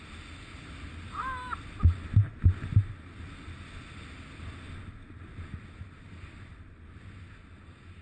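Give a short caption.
Skis hissing steadily through powder snow, with wind on the microphone.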